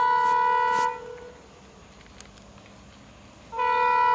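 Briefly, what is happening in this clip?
Diesel locomotive's air horn blown in a series of long, steady blasts as the train approaches.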